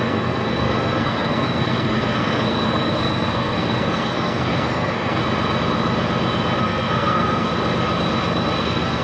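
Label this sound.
locomotive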